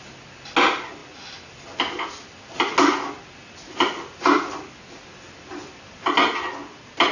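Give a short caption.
Kitchen knives chopping green bell peppers.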